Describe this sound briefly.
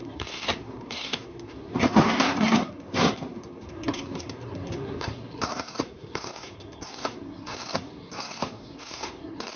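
Stick (arc) welding on thin-wall square steel tube.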